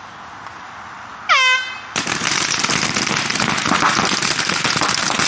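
A short air-horn blast, its pitch dropping slightly, signals the start of the paintball game about one and a half seconds in. It is followed at once by rapid, overlapping popping of many paintball markers firing continuously.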